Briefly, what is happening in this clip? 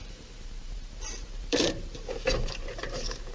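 Handling noise of a washer's wiring harness and plastic connectors: wires rubbing and scraping.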